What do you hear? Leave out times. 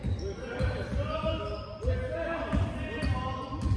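A basketball bouncing and thudding on an indoor court hardwood-style sports floor during play, with many short knocks and echo from the large hall; players' voices call out over it.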